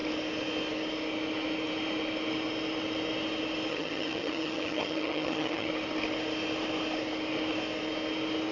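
Electric hand mixer running steadily at one speed, its beaters whipping cold cream and mascarpone in a bowl: a constant motor hum with a high whine over it.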